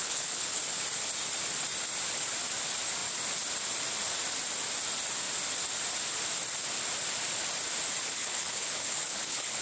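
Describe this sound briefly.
Heavy rain pouring down onto tiles, leaves and a ceramic planter, with splashing: a loud, steady hiss that does not let up.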